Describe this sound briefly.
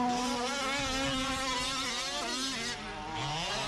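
Several gas-powered 1/5-scale RC trucks racing, their small two-stroke engines revving up and down over one another.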